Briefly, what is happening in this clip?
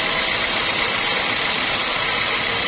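Band sawmill blade cutting lengthwise through a mahogany beam, the saw running at a steady, even level with no pauses.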